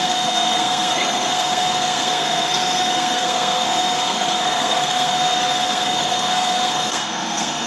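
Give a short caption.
Metal lathe running while turning a large metal workpiece, with a steady high-pitched whine over the machine noise.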